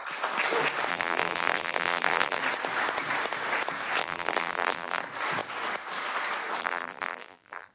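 Applause from a room of people, breaking out suddenly just after the start, holding steady for about seven seconds, then dying away near the end.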